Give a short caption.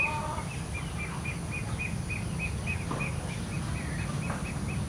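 Outdoor ambience.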